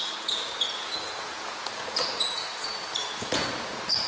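Basketball sneakers squeaking on a hardwood gym floor in many short, high chirps, with a basketball bouncing twice, sharply, about one and a half and three seconds in.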